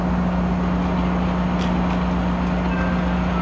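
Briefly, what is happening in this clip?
Caltrain bi-level commuter train at the platform with a steady low hum.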